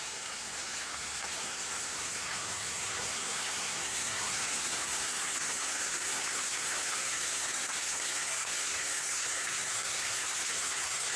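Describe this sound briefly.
Water of a small creek rushing and splashing over rocks, loud and close.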